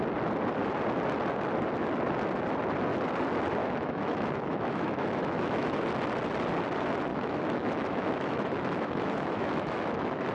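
Wind blowing steadily across the microphone, a constant loud rush.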